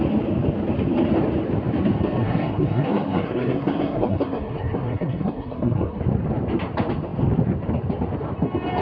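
Passenger train running along the track, heard from on board: a steady rumble with the clickety-clack rattle of wheels on rails and one sharper clank about seven seconds in.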